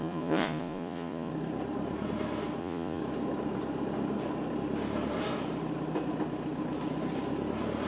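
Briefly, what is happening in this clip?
Caterpillar propane forklift engine running steadily while it lifts and loads pallets of wooden crates, with a few sharp knocks along the way.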